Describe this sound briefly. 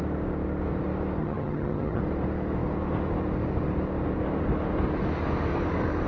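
Motorcycle engine running steadily while riding at road speed, with wind noise on the camera microphone.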